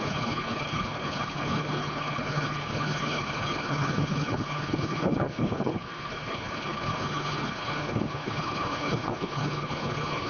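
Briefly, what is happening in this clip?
High-shear batch mixer (batch emulsifier) running steadily while mixing a white liquid in a stainless steel tank: a constant motor hum with a higher steady whine.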